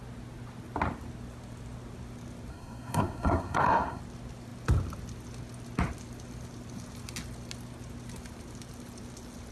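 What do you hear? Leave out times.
Butter melting and bubbling faintly in a non-stick saucepan, with a few sharp clicks and knocks of a knife and bottle against the pan.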